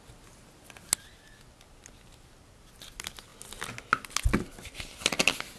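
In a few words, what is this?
plastic sheeting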